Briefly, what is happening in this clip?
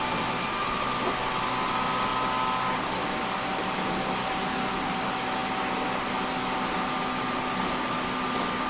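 Running noise inside a JR 719 series AC electric multiple unit under way: a steady jet-like whir and rumble with several steady tones that step up and down in pitch now and then.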